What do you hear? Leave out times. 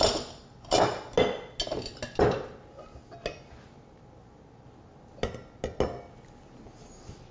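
Metal measuring cup, glass olive-oil bottle and glass mason jar clinking and knocking against each other and the countertop as they are handled and set down.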